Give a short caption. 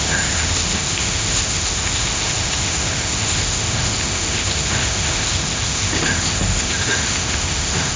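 Curry sauce bubbling and sizzling in a stainless steel wok, a steady rain-like hiss, as pieces of grouper are laid in, with a few faint clicks of a metal ladle.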